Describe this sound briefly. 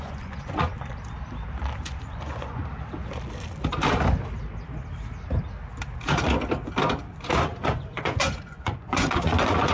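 Irregular metal knocks, clanks and rattles of parts being handled while metal parking-lot light housings are taken apart.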